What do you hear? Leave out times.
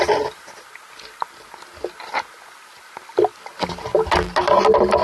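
Water splashing and sloshing around a half-submerged camera as a swimmer moves at the surface, in irregular bursts.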